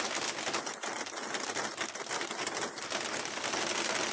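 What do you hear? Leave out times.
Hail and heavy rain falling steadily on tiled roofs, a car and the ground, a dense, unbroken hiss of countless small impacts.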